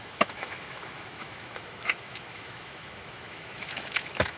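Sharp knocks of rock as pieces are broken and pulled loose from a rock face: four separate knocks, the loudest near the end, over a steady background hiss.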